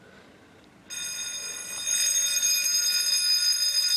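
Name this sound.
warning bell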